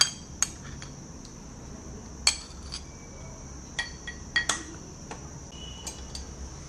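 Metal spoon clinking and tapping against ceramic dishes as paste is scraped into a bowl: a dozen or so scattered sharp clinks, some with a brief ring, over a steady faint hiss.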